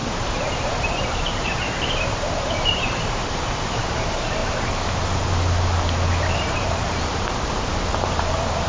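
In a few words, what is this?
cat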